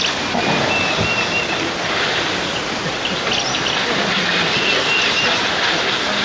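Birds chirping, with two short runs of whistled notes, over a steady outdoor hiss.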